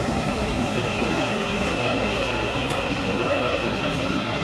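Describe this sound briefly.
Electric passenger train running along the platform: a steady rumble of wheels on rail.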